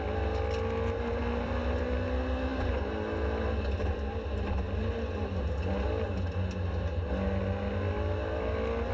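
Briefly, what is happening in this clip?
Race car engine at full effort, heard from inside the cockpit. Its note climbs in long sweeps through the gears and falls back again and again at gear changes and on lifting for bends, over a constant heavy low rumble.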